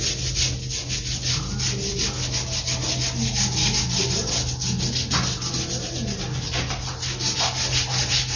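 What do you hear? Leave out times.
Small brush scrubbing dirty tile grout on a floor.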